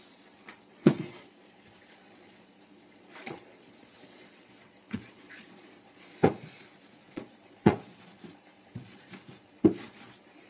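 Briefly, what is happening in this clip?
Pastry dough being worked by hand on a floured wooden board and rolled out with a wooden rolling pin. Irregular knocks and soft thuds come as the pin and hands press and move over the dough and board.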